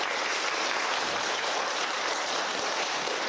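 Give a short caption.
A theatre audience applauding.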